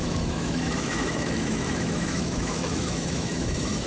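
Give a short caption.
Small waves lapping and trickling against the side of an inflatable boat.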